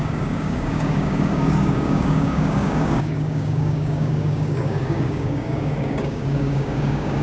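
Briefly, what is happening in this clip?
A steady low mechanical hum, like a running engine.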